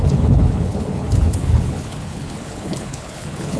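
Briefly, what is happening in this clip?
Rain with a roll of thunder.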